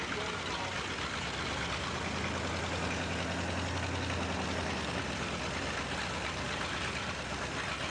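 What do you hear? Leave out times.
Ford 302 small-block V8, bored .030" over, running with an open, really loud exhaust, its speed rising and falling a few times as the throttle is worked at the carburetor. A knock from the #1 connecting rod, which runs without its bearing, is heard a little through the exhaust.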